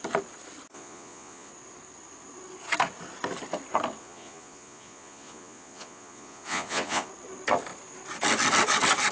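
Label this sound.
hand saw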